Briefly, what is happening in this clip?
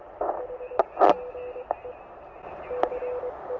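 Morse code (CW) copied on an Elecraft K1 transceiver's speaker: a single steady tone keyed in dots and dashes by a distant station, over a bed of receiver hiss and band noise.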